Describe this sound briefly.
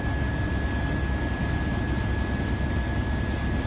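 Aircraft engine noise heard from on board in flight: a loud, steady drone with a constant high whine above it.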